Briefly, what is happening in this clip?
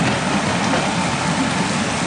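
Steady rain falling, over the low rumble of an ex-Matsuura Railway MR-300 diesel railbus that slowly fades as it moves away.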